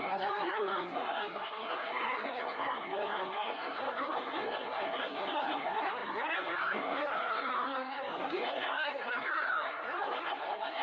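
A crowd of many people talking at once, their voices overlapping continuously with no single speaker standing out.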